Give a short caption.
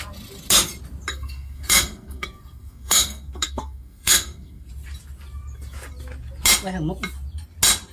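Striker's sledgehammer blows on a handled forging tool set on red-hot steel at the anvil.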